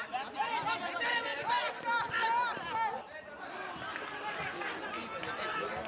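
Many voices at a handball game shouting and chattering at once, loud and high-pitched in the first half. From about three seconds in it gives way to a softer babble of talk.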